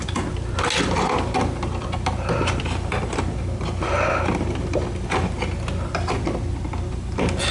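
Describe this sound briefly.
Screwdriver prying plastic control knobs off a radio's shafts: irregular clicks, taps and short scrapes of plastic and metal, over a steady low hum.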